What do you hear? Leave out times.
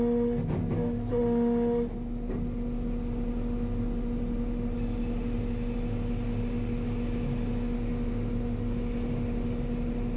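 Sawmill headrig machinery running with a loud steady hum.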